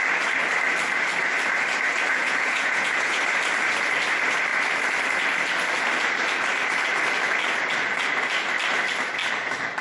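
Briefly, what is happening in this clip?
Audience applauding steadily.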